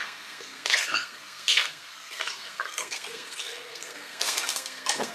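Dishes and cutlery clinking a number of times at irregular intervals, with water running from a tap, as food or dishes are handled at a kitchen sink.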